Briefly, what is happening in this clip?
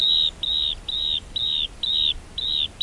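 Eurasian skylark singing: an unbroken stream of quick, high chirps.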